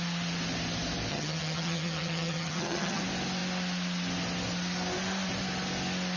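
Honda CBR1000RR inline-four with an Arrow full-system exhaust running loudly at a steady high engine speed on a dyno, its pitch holding almost level, over a wide rushing noise.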